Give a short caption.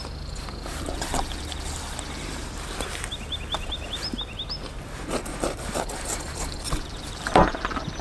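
Fillet knife working through a sockeye salmon on a plastic cutting board: soft slicing and scraping.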